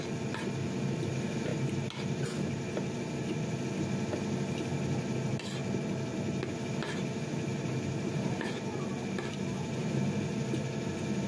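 Spoon and fork clinking and scraping against a ceramic plate of rice, a few sharp clinks scattered through, over a steady mechanical hum.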